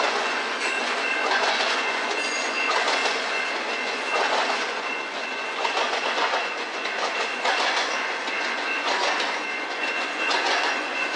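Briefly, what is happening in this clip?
Freight train cars rolling past, their wheels clacking over the rail joints again and again, with a steady high ringing tone from the train underneath.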